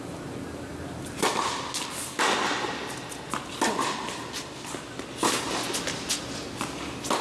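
Tennis rally on an indoor court: the ball is struck by rackets and bounces on the court, with sharp pops about every one to two seconds and lighter ticks between, each echoing in the hall.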